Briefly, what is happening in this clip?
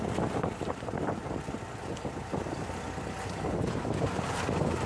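Steady rumble and rattling of a moving vehicle's ride along a rough road, with wind buffeting the microphone.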